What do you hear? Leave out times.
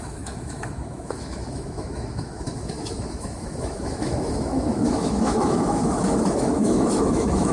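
R32 subway train pulling into an elevated station: the rumble and clatter of its wheels on the rails grows louder as the cars come alongside. Over the later part the wheels and brakes squeal in thin high tones as the train slows to a stop.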